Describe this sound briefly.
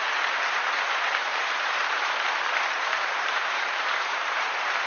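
A crowd applauding: dense, steady clapping that starts abruptly, holds evenly.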